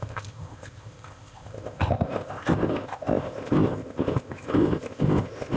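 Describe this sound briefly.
Chewing a mouthful of matcha-powder-dusted ice: rapid runs of crunching, with three short pauses between runs.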